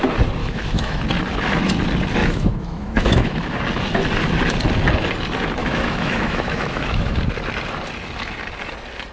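Mountain bike descending a dirt trail: wind rumbling on the on-board microphone, mixed with tyres rolling over dirt and leaf litter and knocks as the bike jolts over bumps. The sound cuts out for an instant near the end.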